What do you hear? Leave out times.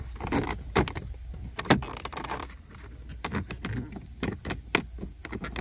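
Irregular sharp clicks and knocks of interior trim being pressed into place: the wood-grain shifter bezel snapping into a Jeep Commander's center console.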